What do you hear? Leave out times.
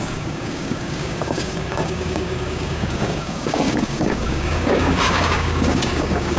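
Lexus LX470's 4.7-litre V8 running slowly as the truck crawls over rocks, with tyres crunching and knocking on stones.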